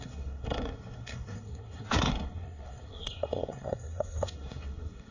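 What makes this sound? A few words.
car tailgate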